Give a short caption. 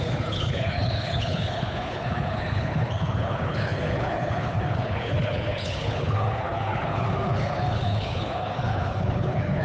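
Basketball dribbled on a hardwood gym floor, repeated bounces under a steady hubbub of voices from players and spectators, echoing in a large gymnasium.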